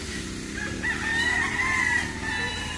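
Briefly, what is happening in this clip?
Gamecocks crowing.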